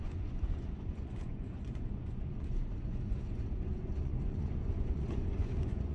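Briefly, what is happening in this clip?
Cabin sound of an Airbus A350-900 on final approach: steady engine and airflow noise.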